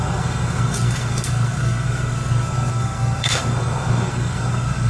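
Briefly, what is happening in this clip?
Bridgeport milling machine in a machine shop.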